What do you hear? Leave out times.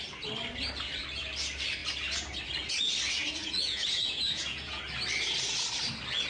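A flock of Java sparrows chirping in an aviary: many short, overlapping calls.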